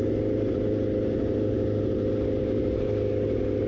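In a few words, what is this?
motorcycle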